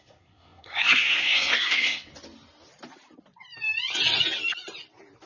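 A cat's angry yowling hisses, two outbursts of about a second each, a defensive display at its own reflection in a mirror.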